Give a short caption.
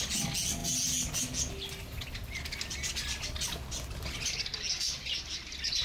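A flock of budgerigars chattering and chirping continuously: many overlapping high, warbling calls at once.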